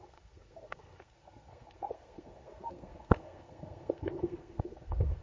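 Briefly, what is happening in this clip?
Muffled underwater sound picked up by a camera submerged while snorkeling.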